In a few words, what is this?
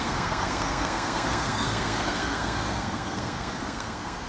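road traffic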